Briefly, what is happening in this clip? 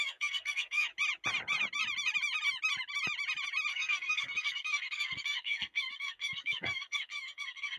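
A flock of birds calling in flight overhead.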